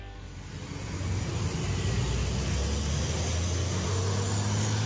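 A large coach's diesel engine running close by as the bus passes at the roadside, over road traffic noise. It grows louder about a second in and then holds steady.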